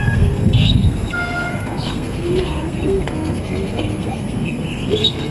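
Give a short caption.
Many short, high chirps and squeaky calls at several pitches, overlapping and scattered throughout, from small animals, either birds or otters calling.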